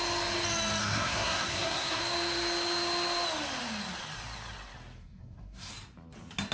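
Small benchtop drill press motor running with a steady whine. About three seconds in it is switched off and its pitch falls as it spins down. Near the end comes one sharp knock.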